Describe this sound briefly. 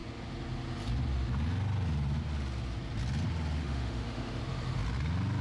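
An off-road vehicle's engine revved up and let back down over and over.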